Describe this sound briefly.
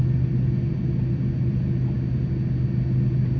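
Cabin noise of a Boeing 787-10 with its jet engines at idle while taxiing, heard from inside the cabin: a steady low hum with faint steady high-pitched tones above it.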